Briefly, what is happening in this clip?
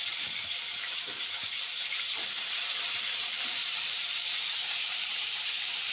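Light clicks and clatter of kitchen utensils.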